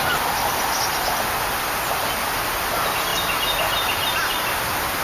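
Steady outdoor background hiss by the water, with faint, short high-pitched chirps, a quick run of them about three to four seconds in.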